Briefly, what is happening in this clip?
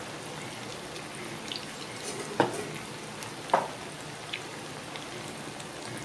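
Chicken pieces deep-frying in hot oil in a kadai: a steady sizzle with a few sharp pops.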